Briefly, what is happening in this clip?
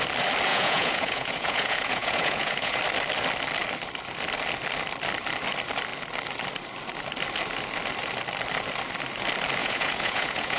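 Bicycle tyres crunching and rattling over loose gravel on a fast downhill, picked up by a frame-mounted rear camera that shakes with the bike, giving a continuous rapid clatter that swells and eases with the road surface.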